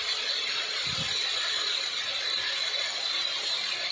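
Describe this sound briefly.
Homemade helicopter running on the ground, its engine and spinning main and tail rotors making a steady, high, hissing whine.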